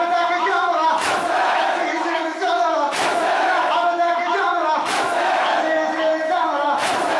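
A large crowd of men chanting a Shia mourning lament (latmiya) together, with a loud unison chest-beating slap about every two seconds, four in all.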